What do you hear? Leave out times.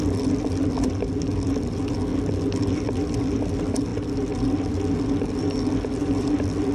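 Wind buffeting a bike-mounted camera's microphone over the hum of road-bike tyres on asphalt, steady throughout, with scattered small ticks and knocks.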